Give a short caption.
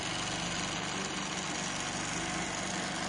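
Innova 26 longarm quilting machine stitching under its Mach 3 robotic autopilot, a steady run of motor and needle.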